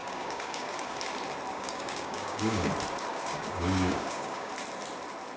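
Charcoal fire burning in a forge's fire pot, crackling and popping steadily as sparks shoot up. Twice, around two and three and a half seconds in, a short low-pitched groan sounds over it, and the whole sound begins to fade near the end.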